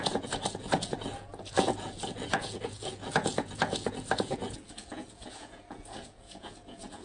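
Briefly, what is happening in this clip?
Garlic being ground to a wet paste by hand on a flat grinding stone (shil-pata).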